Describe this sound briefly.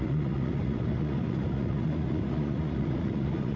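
Steady cabin drone inside a Boeing 737-800 on approach: the hum of its CFM56-7B turbofan engines mixed with rushing airflow, heard from a window seat just ahead of the wing.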